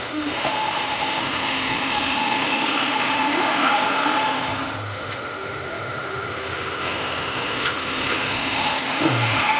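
Wood lathe running with a hand gouge cutting the spinning workpiece: a steady motor hum under the rough, scraping hiss of the cut, which eases off for a moment about halfway through.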